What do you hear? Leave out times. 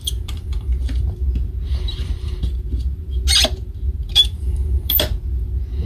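Soldering on a circuit board: small ticks and crackles as the iron and solder work a pad.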